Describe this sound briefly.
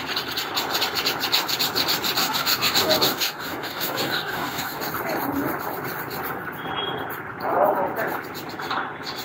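A small bristle brush scrubbing a wet, soapy laptop motherboard in quick back-and-forth strokes, washing liquid-damage residue off the circuit board and its connectors.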